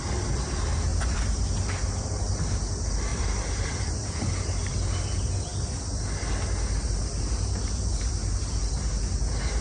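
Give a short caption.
Outdoor summer ambience: a steady high buzz of insects over a low rumble.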